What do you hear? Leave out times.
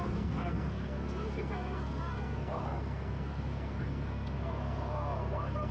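Speedboat engine running steadily at low harbour speed, a constant low drone.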